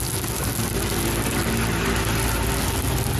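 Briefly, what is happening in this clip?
Bánh xèo batter and egg sizzling in several small pans over gas burners: a steady hiss with a low rumble underneath.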